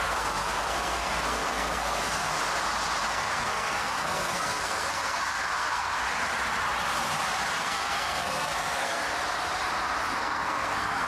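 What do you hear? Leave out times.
Airbus A330-200 airliner on short final approach, its jet engines making a steady, even roar that holds without a break. Gusty crosswind on the microphone adds an uneven low rumble.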